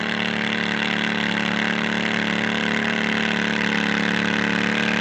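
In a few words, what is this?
tractor engine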